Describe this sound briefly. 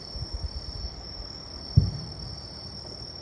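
Steady high chirring of night insects throughout.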